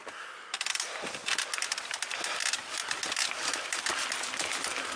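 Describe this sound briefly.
Mountain bike rolling along a dirt trail.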